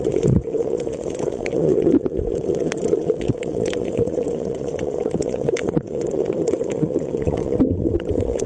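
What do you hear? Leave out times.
Underwater sound picked up by a waterproof compact camera's built-in microphone: a steady, muffled rush of water with scattered clicks and crackles.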